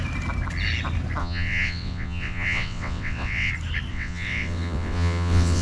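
White domestic ducks quacking: a quick string of short quacks for about four and a half seconds, over a low rumble of wind on the microphone.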